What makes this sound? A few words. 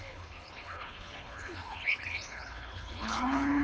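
cow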